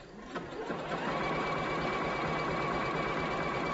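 Juki sewing machine stitching a zigzag on felt: it starts up about half a second in and then runs steadily at speed with a fast, even stitch rhythm.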